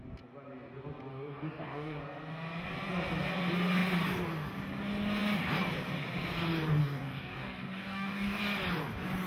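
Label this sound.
kart engine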